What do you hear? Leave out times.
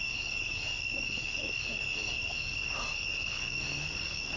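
Night insect chorus: crickets trilling steadily at two high pitches.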